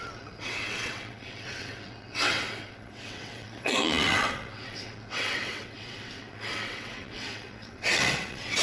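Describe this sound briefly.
A man breathing hard, out of breath from heavy deadlift drop sets.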